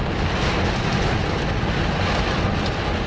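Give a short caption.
Heavy rain beating on the roof and windshield of a moving car, heard inside the cabin as a steady rush over a deep road rumble.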